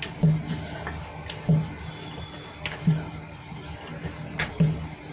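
Wooden rolling pin rolling out puri dough on a round wooden board, with soft wooden knocks about every second and a half as the strokes go back and forth.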